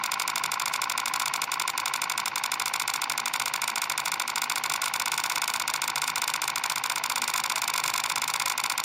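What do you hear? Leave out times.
A machine running with a steady whir and several high whining tones.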